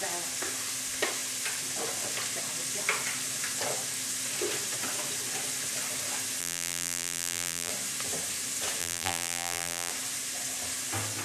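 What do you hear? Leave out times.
Diced red onions sizzling in hot oil in a pot, with a steady hiss.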